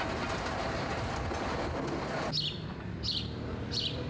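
A motor grader's diesel engine runs loud with a dense, noisy clatter. About two and a half seconds in, the sound cuts to a quieter, steady engine hum with a small bird chirping repeatedly, roughly every half second.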